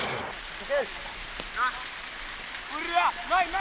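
A few short vocal shouts without clear words, each rising then falling in pitch: one about a second in, another near two seconds, and a quicker run of them in the last second, over a steady outdoor hiss.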